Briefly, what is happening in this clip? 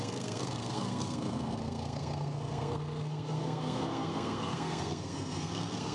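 Dirt-track race car's engine running hard, heard from inside the cockpit, its pitch rising and falling a little with the throttle.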